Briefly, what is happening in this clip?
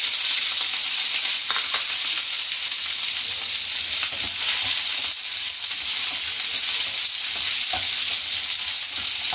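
Onion and bell pepper pieces sizzling steadily as they fry in oil in a pan, with scattered light scrapes and taps of a spatula stirring them.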